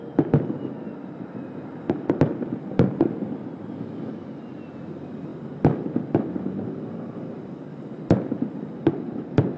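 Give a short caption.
Aerial firework shells bursting, heard from about a kilometre away.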